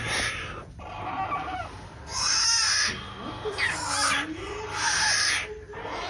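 Newborn sloth bear cubs crying: a run of loud, wavering squalls that rise and fall in pitch, the loudest about two and a half seconds in.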